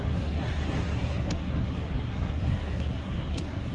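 A steady low hum with a couple of faint, short clicks.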